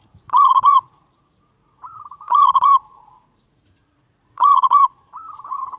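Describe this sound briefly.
Zebra dove (perkutut) singing: a fast run of rolling coos to begin.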